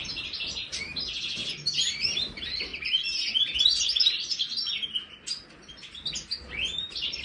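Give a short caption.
European goldfinches of the large 'major' form twittering and chirping: a dense run of quick, high notes from several birds.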